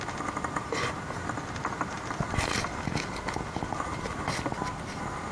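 Kayak paddles splashing briefly in the water three times, among scattered light taps and knocks on the plastic kayaks.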